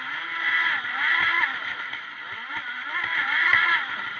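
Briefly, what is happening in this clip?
Onboard sound of a Pro Boat Formula Fastech RC boat's stock electric motor, run on a 5S LiPo, whining as it drives the boat.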